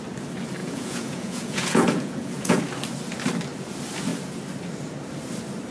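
Vegetables being rummaged out of a plastic bag in a plastic tub: a sharp knock about one and a half seconds in, then a few lighter knocks and rustles.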